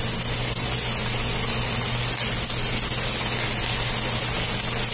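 Flour-coated chicken pieces deep-frying in hot oil in a wok: a steady sizzle with scattered crackles and pops.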